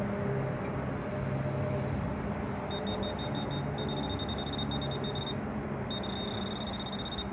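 Handheld metal-detecting pinpointer probe sounding in a dig hole, a sign that it is close to metal. A high-pitched tone starts about three seconds in as quick short beeps, then holds for a second or more at a time with a short break between, all over a steady low hum.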